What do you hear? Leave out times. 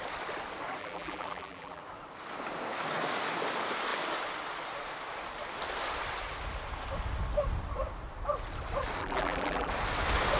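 Small waves lapping and washing up a sandy shore in a steady, swelling wash.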